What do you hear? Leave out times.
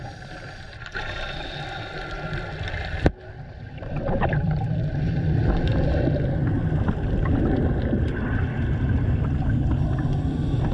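Underwater sound picked up by a diving camera.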